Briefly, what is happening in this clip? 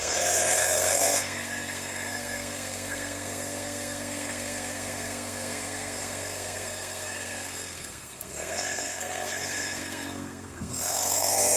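Small motorized-bicycle engine running steadily.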